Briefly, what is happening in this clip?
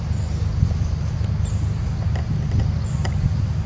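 Outdoor ambience.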